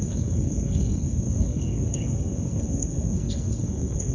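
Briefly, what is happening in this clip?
Outdoor ambience: a steady high insect trill pulsing with faint ticks.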